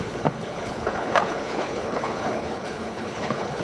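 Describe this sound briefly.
Mateer Burt AU404 roll-through glue wrap labeler running: a steady mechanical running noise from its belts and rollers, dotted with irregular clicks and clatters.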